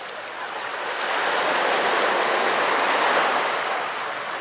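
Water washing against the shore, a noisy rush that swells for a couple of seconds and then eases off.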